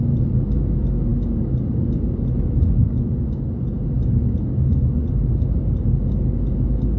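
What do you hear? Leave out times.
A car travelling at highway speed: a steady low rumble of road, tyre and engine noise, with a faint steady hum running through it.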